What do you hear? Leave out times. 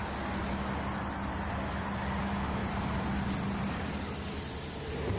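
Steady drone of a LiAZ 6213.22 articulated diesel city bus standing at a stop with its doors open.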